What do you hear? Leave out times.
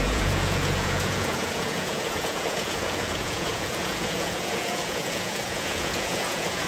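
Hail and rain pelting a wet street, a dense steady patter and hiss.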